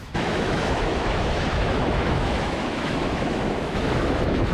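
Surf surging and foaming against jetty rocks, mixed with heavy wind noise on the microphone; it comes in suddenly a moment in and then holds steady and loud.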